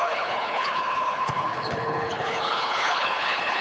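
Volleyball rally on an indoor hardwood court: shoes squeaking on the floor and the ball being struck, with a sharp hit about one and a half seconds in and a fainter one soon after.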